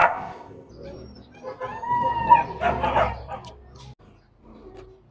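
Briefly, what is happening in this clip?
A dog barking.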